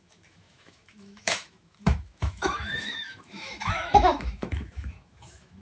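A blind bag packet torn open with one brief sharp rip about one and a half seconds in, followed by a few knocks and a child laughing and making vocal sounds.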